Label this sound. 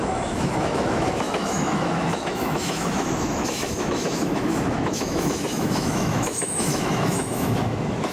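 train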